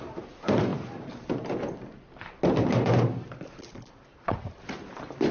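Suitcases being handled: a series of dull thuds and knocks as luggage is moved and set down, the loudest cluster about two and a half seconds in, then a sharp click about four and a half seconds in and one more knock.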